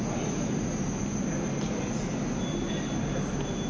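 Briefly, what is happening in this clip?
Moscow Metro train running, a steady rumble of wheels on rails.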